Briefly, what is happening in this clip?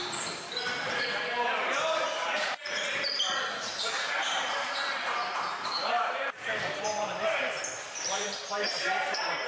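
Basketball game in a large indoor hall: a basketball bouncing on the court, with players' voices calling out indistinctly throughout.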